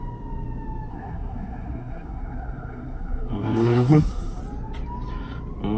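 An emergency vehicle siren wailing slowly, its pitch falling for about four seconds and then rising again. A man gives a short low hum about three seconds in and again near the end.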